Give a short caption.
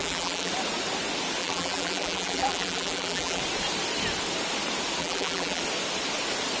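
A waterfall and a stream running over rocks give a steady, unbroken rush of water.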